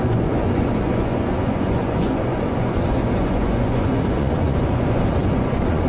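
Steady road and engine noise of a car in motion, heard from inside the cabin.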